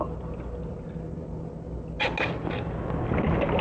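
Water poured from a plastic bottle trickles faintly into a glass jar. About two seconds in come two sharp clicks, then a scraping rattle near the end as the jar's metal screw lid is fitted.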